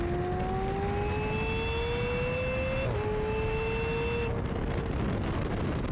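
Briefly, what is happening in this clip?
McLaren twin-turbo V8 under hard acceleration: the revs climb through gear after gear, with a sudden drop in pitch at each upshift.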